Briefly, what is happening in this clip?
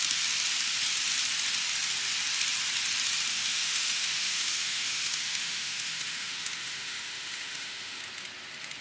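KATO N-gauge 485-series model train rolling over plastic viaduct track: a steady, hissing rattle of small wheels on rail.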